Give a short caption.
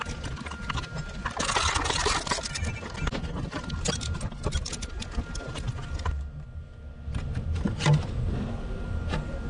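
Scattered clicks and knocks of metal parts being handled while a new water pump is fitted into a car engine's block.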